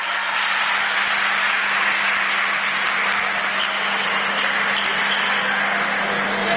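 Spectators applauding in a sports hall, a steady dense clapping that holds throughout, over a low steady hum.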